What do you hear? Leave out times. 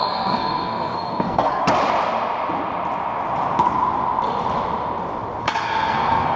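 Racquetball rally in an enclosed court: the hollow rubber ball smacking off racquets.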